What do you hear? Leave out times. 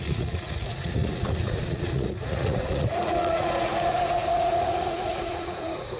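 Engine of a quarter-scale radio-controlled hydroplane running at speed across the water.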